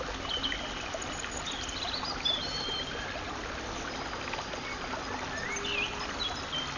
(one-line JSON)
{"title": "Walhain, Belgique - The river Orne", "date": "2016-04-10 16:20:00", "description": "Recording of the river Orne, in a pastoral scenery. Confluence with the Sart stream. Nervous troglodyte in the trees. Recorded with Lu-Hd binaural microphones.", "latitude": "50.63", "longitude": "4.63", "altitude": "104", "timezone": "Europe/Brussels"}